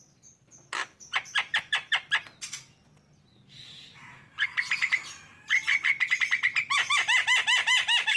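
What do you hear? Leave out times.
Male Javan myna singing: loud runs of fast repeated notes.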